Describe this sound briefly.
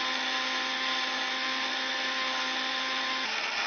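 Orpat 1200-watt mixer grinder running at speed, its motor and stainless steel blades grinding whole dried red chillies to powder in a small stainless steel jar.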